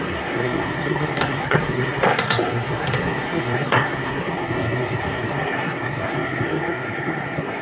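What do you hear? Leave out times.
Flatbread frying in hot oil in a steel pot: a steady sizzle with scattered sharp clicks and pops.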